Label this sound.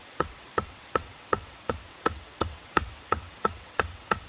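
knife chopping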